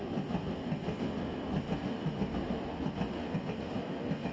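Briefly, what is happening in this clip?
Nankai Koya Line 'Zoom car' electric express trains moving through the station one after the other, wheels clattering over rail joints under a motor hum that slowly rises and falls in pitch.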